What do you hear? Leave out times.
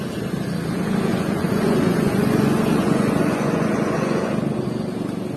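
Light diesel dump truck pulling away: the engine revs up.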